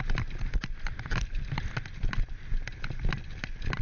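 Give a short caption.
Mountain bike descending rocky singletrack: irregular clattering knocks as the wheels and frame rattle over rocks, over the low rumble of tyres rolling on dirt, picked up by a camera mounted on the rider.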